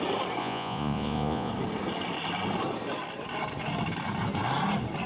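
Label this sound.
race car engine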